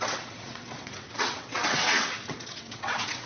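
Irregular bursts of rustling, crackling handling noise, about one burst a second, with no speech over them.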